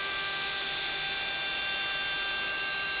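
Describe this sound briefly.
Steady hiss with a faint electrical hum and a few thin, constant whine tones: the background noise of the soundtrack, with no distinct sound event.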